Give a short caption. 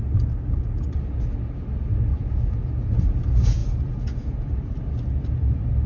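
Car being driven along a narrow paved road, heard from inside the cabin: a steady low rumble of road and engine noise.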